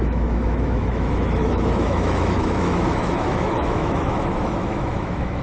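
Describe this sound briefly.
Steady engine and road noise of a moving vehicle, heard through a dashcam.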